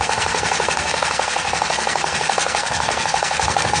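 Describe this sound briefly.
Janome Secio 8200 sewing machine stitching a zigzag line for free-hand embroidery: rapid, even needle strokes over a steady motor whine.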